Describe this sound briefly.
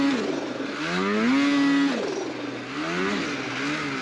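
Turbocharged Ski-Doo snowmobile engine revved in a series of about five throttle blips, each rising in pitch and dropping back.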